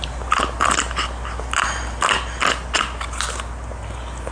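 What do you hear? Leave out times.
Close-miked mouth sounds of sipping taho through a straw.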